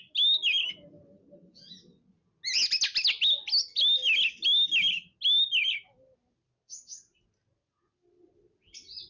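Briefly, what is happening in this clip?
Oriental magpie-robin (kacer) singing loud phrases of quick, swooping whistled notes.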